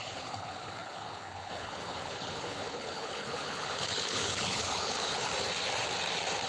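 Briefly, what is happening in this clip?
OO gauge model trains running on the track, a steady mechanical rattle and whirr of wheels and motors.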